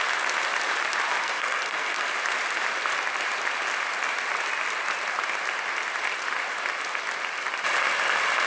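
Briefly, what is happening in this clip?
Large audience applauding steadily.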